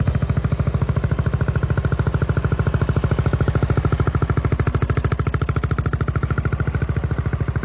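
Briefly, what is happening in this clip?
Yamaha Grand Majesty 250 scooter's water-cooled four-stroke single-cylinder engine idling steadily, in good running order.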